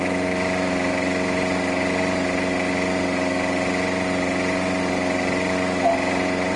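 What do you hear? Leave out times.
Small lawn mower engine running steadily at a constant speed without load.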